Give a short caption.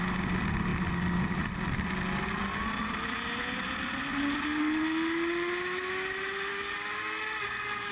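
Sport motorcycle engine heard close to its carbon-fibre slip-on exhaust while ridden at speed, its note falling and rising in long sweeps as the throttle is closed into corners and opened out of them, with wind rush over it.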